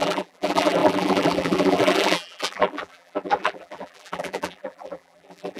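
Hand saw cutting through a wooden bench leg, sped up fourfold so the strokes run together into a rapid chatter. The sawing stops just under two and a half seconds in, giving way to scattered knocks and clatter as the wood is handled, then starts again near the end.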